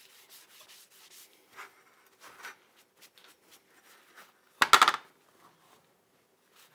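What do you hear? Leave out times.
Cloth rag rubbing paste wax onto heated welded steel clamp hangers in faint, intermittent strokes.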